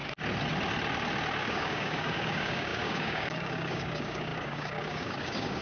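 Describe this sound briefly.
An old jeep's engine running under load on a rough off-road track, with a steady low hum.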